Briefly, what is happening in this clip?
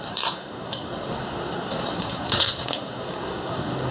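Plastic shrink-wrap being torn open and peeled off a hardcover book, crinkling and crackling in irregular bursts.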